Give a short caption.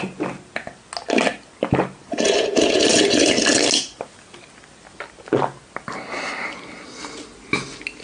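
Close-miked mouth sounds of eating tapioca-pearl bubble tea.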